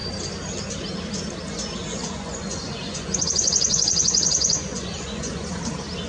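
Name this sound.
bird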